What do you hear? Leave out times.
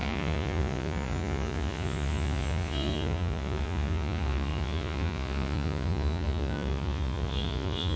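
Dense road traffic in a slow-moving jam: a steady rumble of engines and tyres, with frequent short vehicle horn toots.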